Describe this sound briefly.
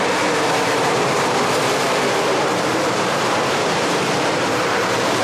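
Several dirt late model race cars' V8 engines running together on a dirt oval, a steady loud din whose pitch slowly rises and falls.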